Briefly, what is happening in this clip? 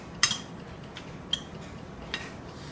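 A spoon clinking and scraping against a ceramic bowl as a toddler scoops food: several separate, uneven clinks, each with a brief ring from the bowl.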